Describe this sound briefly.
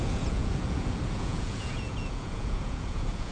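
Ocean surf washing onto the beach, with wind buffeting the microphone: a steady noise heavy in the low end.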